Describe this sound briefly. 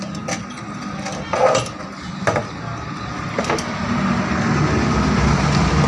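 Metal clicks and knocks as screws and the heatsink board are worked loose from a steel amplifier chassis.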